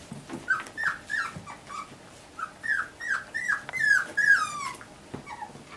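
Six-week-old Cocker Spaniel puppies whimpering: a string of about ten short high calls, each falling in pitch, the last one longer, growing fainter near the end.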